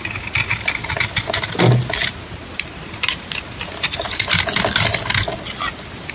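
A knife blade scraping and shaving a bar of Palmolive soap, the soap crumbling into flakes with crisp, irregular crackling scrapes. A louder scrape comes about two seconds in, and a dense run of crackles comes around five seconds.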